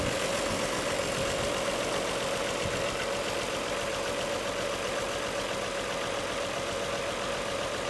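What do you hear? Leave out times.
A 1955 Allis-Chalmers WD-45 Diesel's six-cylinder diesel engine idling steadily, just after a preheated warm start.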